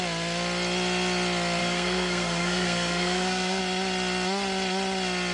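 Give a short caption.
Gasoline chainsaw cutting off the top of a wooden post.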